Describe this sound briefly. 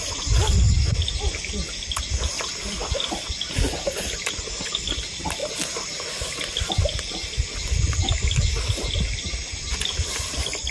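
Insects chirring steadily in a high band, over faint eating sounds: chewing, smacking and the squelch of rice and fish being mixed by hand, with a few soft low thumps.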